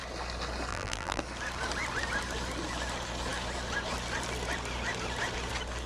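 Sportfishing boat's engine running with a steady low hum, with a series of about a dozen short, high cries that rise and fall, from about two seconds in to just past five seconds.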